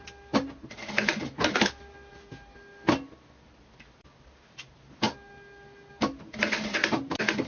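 Industrial straight-stitch sewing machine stitching a seam in short runs of rapid clatter, one a little over half a second in and a longer one near the end, with single sharp clicks between runs. A steady high whine sounds during the pauses in the first half and again briefly just before the last run.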